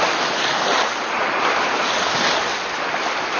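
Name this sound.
waves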